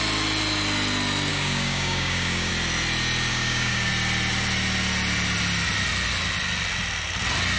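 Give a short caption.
Honda 3813 lawn tractor's engine running with its speed unsteady.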